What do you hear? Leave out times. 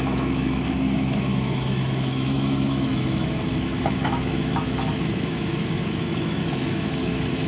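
Bobcat 324 mini excavator's diesel engine running steadily while the boom and bucket are worked.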